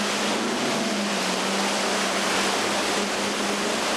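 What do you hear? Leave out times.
Outboard motors running as boats cross a rough inlet, over steady surf and wind noise on the microphone.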